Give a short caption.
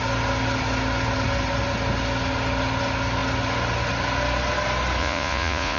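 Municipal tanker truck's diesel engine running steadily as it powers a hose spraying disinfectant, with an even hiss of the water jet underneath.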